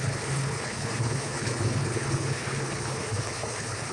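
Stir-fried frog sizzling faintly in the pan just taken off the heat, a steady hiss over a steady low hum.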